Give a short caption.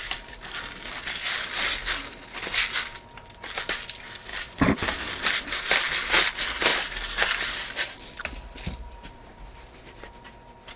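Hand-twisted spice grinder grinding coarse seasoning: a steady gritty crunching made of many small cracks.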